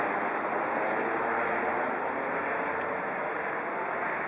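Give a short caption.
Eurocopter EC135 twin-turbine helicopter flying overhead and away after takeoff, its rotor and turbine noise loud and steady.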